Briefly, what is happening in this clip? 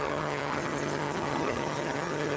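Car engine held at high, steady revs while the rear tyres spin and smoke in a burnout.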